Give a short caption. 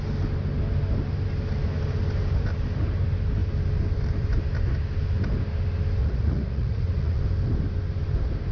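Towing motorboat's engine running steadily at speed, with water rushing in the wake and wind on the microphone.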